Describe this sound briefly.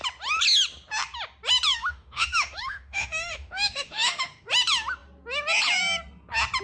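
Indian ringneck parakeets chattering.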